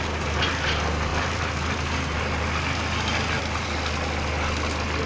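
Backhoe's diesel engine running steadily, heard from inside the operator's cab.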